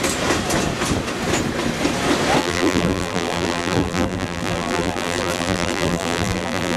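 Passenger train rolling across a steel truss bridge, heard from on board: a steady rumble of wheels on the rails with scattered clicks.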